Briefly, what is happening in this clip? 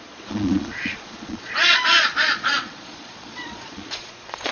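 A bird calls a quick run of about six harsh notes.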